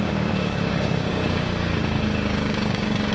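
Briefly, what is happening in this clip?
Jacobsen 321 two-stroke lawn mower engine running.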